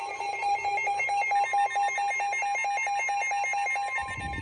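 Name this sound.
weather radio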